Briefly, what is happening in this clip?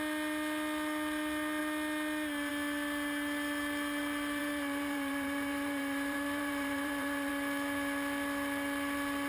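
Hawk Sky RC plane's electric motor and propeller running steadily in flight, heard from a camera mounted on the plane.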